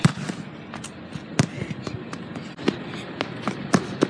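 A sharp knock about a quarter second in, then a string of light, uneven taps of a child's sneakers running on a hard tennis court.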